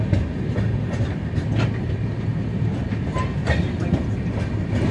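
Passenger express train running along the track: a steady low rumble of wheels on rails, with a few sharp clicks scattered through it.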